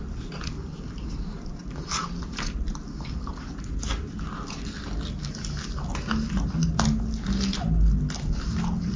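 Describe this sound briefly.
Close-up chewing and crunching of a crisp thin-crust Pizza Hut Melts pizza, with many sharp crunches scattered throughout.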